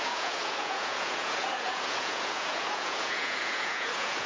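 A steady, loud rushing noise that holds an even level throughout, with a few faint, brief tones above it.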